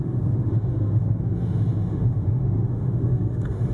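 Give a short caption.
Car driving at steady speed, heard from inside the cabin: a constant low rumble of engine and tyre noise.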